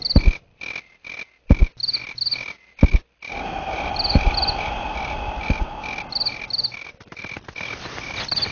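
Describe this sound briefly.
Night chorus of frogs croaking and insects chirping in a steady, regular rhythm.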